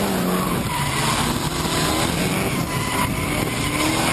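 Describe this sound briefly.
Drift car engine revving hard.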